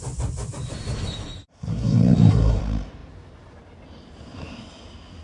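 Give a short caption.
Train running on rails with a fast, even clickety-clack clatter.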